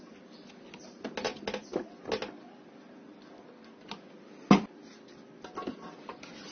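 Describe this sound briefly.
Scattered sharp clicks and small metallic clinks of a screwdriver working the clamp screw of a deflection yoke on a CRT picture tube's neck, with handling rustles.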